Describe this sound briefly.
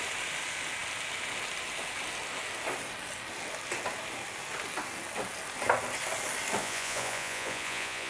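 Milk sizzling in a hot frying pan as it is poured in bit by bit and stirred with a silicone spatula: a steady hiss with scattered light taps and scrapes of the spatula against the pan.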